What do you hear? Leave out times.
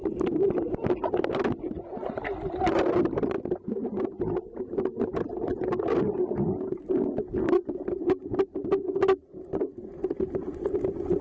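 Muffled underwater sound picked up by a camera held beneath the surface.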